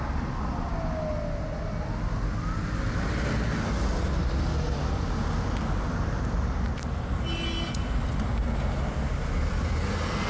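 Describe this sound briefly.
Emergency vehicle siren wailing over steady low traffic rumble.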